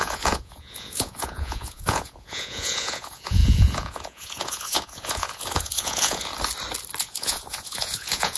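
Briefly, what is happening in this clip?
Plastic shrink wrap being torn and peeled off a Blu-ray case, crinkling.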